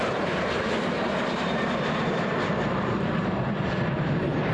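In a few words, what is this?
jet engine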